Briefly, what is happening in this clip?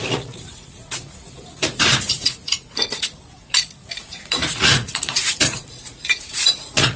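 Irregular metallic clinks and knocks of a pipe wrench and brass pipe fittings being handled and screwed together on a deep-well pump pipe.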